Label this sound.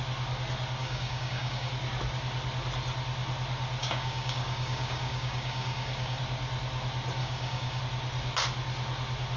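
hum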